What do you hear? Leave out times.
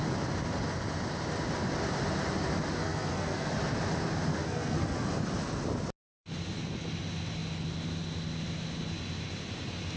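Water pouring from a pipe outlet into a clarifier tank, a steady rushing splash.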